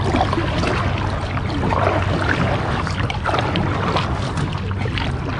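Water lapping and paddles splashing against dragon boats sitting at rest, with scattered knocks, wind rumbling on the microphone and faint crew chatter in the background.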